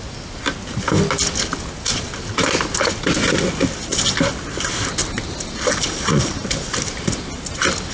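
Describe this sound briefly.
A bear working at a bait barrel and a canister hung on a tree trunk: irregular knocks, scrapes and rustles.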